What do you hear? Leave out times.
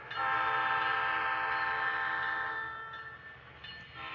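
Sound-equipped model diesel switcher locomotive running with a steady low engine rumble.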